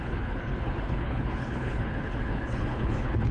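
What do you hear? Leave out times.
Car cabin noise from a car driving on a highway, picked up by its dashcam: a steady rumble of tyres and engine.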